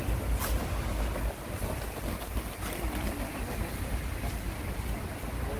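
Steady low rumble of noise on the phone's microphone, with faint voices in the background and a couple of light clicks.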